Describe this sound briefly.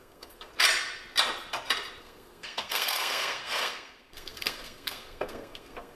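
Tool noises as a mini bike's parts are bolted on.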